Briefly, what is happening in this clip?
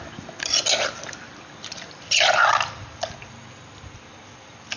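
Metal spoon stirring raw shrimp in a fish-sauce, chili and garlic dressing in a clay mortar.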